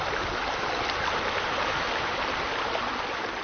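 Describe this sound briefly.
Running, splashing water from a pool's spa spillover pouring into the pool.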